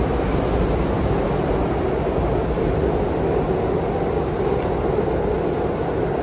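New York City subway train running through the station, a steady loud rumble of wheels on the rails, with a brief high squeak about four and a half seconds in.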